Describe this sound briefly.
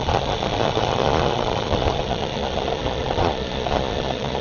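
Gas turbine engine of a catamaran race boat running steadily under way.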